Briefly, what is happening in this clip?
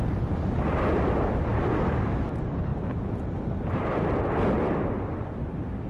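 Klyuchevskaya Sopka volcano erupting.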